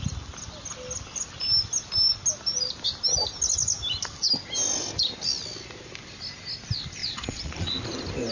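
Male bluethroat singing: a string of short, evenly spaced high notes, about four a second, runs into a fast, varied phrase of twittering and buzzy notes, with a few more short notes near the end.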